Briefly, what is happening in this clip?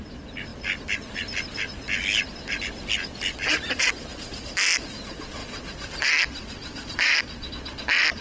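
Mallard quacking.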